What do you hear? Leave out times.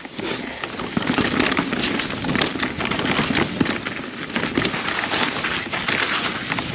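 Mountain bike riding over a wet, rocky trail.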